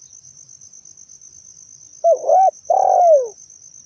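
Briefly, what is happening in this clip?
Spotted dove cooing: seven short phrases of two or three coos each.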